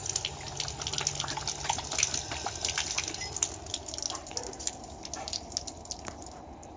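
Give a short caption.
Water running from an outdoor hose bib and splashing and dripping onto the concrete, with a dog lapping at the stream. The splashing is dense and irregular.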